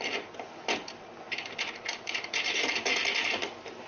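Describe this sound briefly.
Irwin bar clamp being squeezed tight in several bursts of rapid ratcheting clicks, with the clamp and the steel frame knocking and rubbing against the wooden boards.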